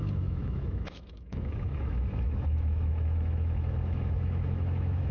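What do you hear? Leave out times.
Car engine running as heard from inside the cabin while driving.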